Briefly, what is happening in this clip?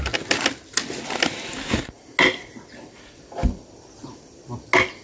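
Chopping.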